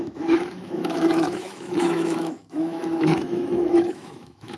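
Immersion blender running in a pot of cooked rhubarb and cherry sauce, pureeing it smooth. The motor hum dips and breaks off briefly a few times, then stops about four seconds in.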